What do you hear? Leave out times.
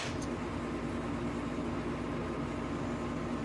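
Steady hum of a room appliance, with a few light clicks and taps of colored pencils being set down and picked up on a desk.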